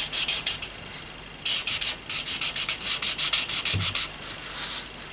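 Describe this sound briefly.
Stampin' Blends alcohol marker nib scratching across cardstock in quick short strokes while colouring in a stamped image.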